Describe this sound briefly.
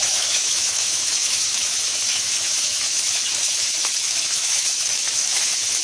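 Ground-beef köfte patties frying in hot oil in a wide pan: a steady, even sizzle.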